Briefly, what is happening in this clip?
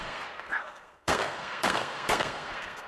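A .45 ACP 1911 pistol fired rapidly during a practical-shooting stage run. The shots come mostly in quick pairs, each ringing out briefly.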